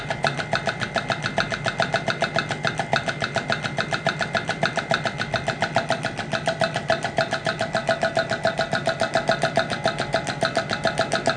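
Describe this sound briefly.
Homemade electromagnetic beat machine, its coil switched by a reed switch, rattling out a fast, steady, even beat as the driven arm keeps striking its improvised percussion, with a metallic ring over the strokes.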